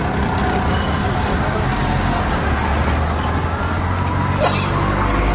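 Road traffic: a motor vehicle's engine running nearby with a steady low hum that swells near the end, and a single sharp click about four and a half seconds in.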